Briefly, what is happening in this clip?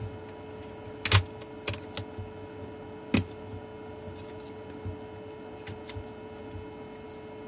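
Scattered light clicks and taps from hands handling and repositioning a small battery pack of cylindrical lithium-ion cells on a workbench.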